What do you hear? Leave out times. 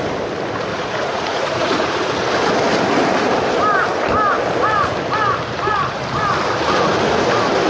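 Small waves washing against shoreline rocks.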